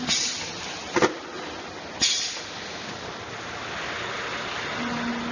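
Automatic measuring-cup filling and sealing machine running: a steady mechanical din, broken by two short sharp hisses of air about half a second and one and a half seconds in, with a metallic knock between them. A low steady hum sounds briefly at the start and again near the end as the cycle repeats.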